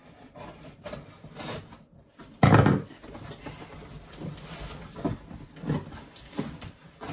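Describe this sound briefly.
A large cardboard box being cut open down its side by hand: irregular scraping and rubbing of cardboard.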